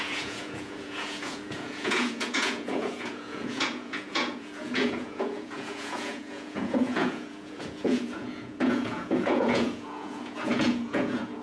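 Irregular wooden knocks and clatter as a small pine birdhouse is handled and set down on a wooden workbench top, with the loudest clatter near the end.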